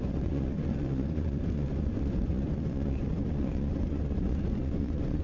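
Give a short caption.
Cabin noise inside an Airbus A320 taxiing: a steady low rumble and hum from the engines at taxi power, with a faint steady tone above it.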